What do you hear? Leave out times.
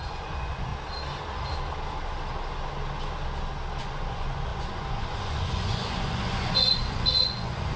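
Steady low mechanical hum.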